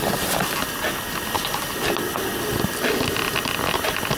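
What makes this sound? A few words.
tapping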